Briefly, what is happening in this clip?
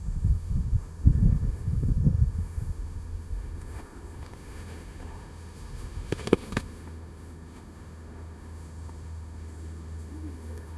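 Foam-padded Belegarth weapons sparring: a few scattered thuds of foam swords striking shields and bodies.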